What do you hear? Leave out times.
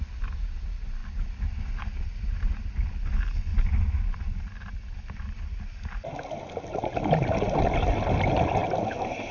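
Wind buffeting a camera microphone: a low rumble with faint ticks.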